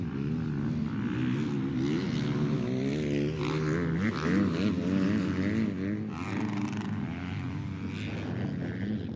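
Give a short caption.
Motocross dirt bike engines racing, revving up and down over and over as the riders work the throttle around the track.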